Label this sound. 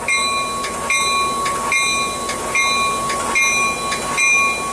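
train horn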